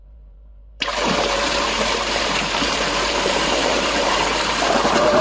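Seaflo 1100 GPH 12 V automatic bilge pump kicking on about half a second in as its built-in float switch is tripped, pumping with a loud, steady gush of water churning the sink. It cuts off right at the end.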